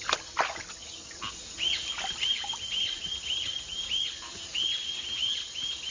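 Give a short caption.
Tropical forest ambience: a steady high insect drone.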